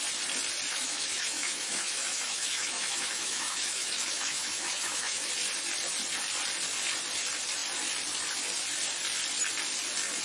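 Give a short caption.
Steady, even rush of cascading water, with no breaks or changes.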